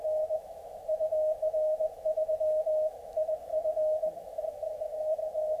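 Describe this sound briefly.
Morse code (CW) from amateur stations calling a DX station in a 17-metre pileup, received on an Elecraft K3 transceiver: a keyed tone beeping in dots and dashes over a narrow hiss of band noise.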